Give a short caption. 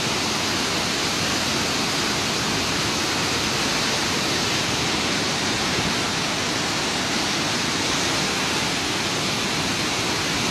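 Muddy floodwater rushing and churning in a swollen river in flash flood, a loud, steady noise that holds unchanged throughout.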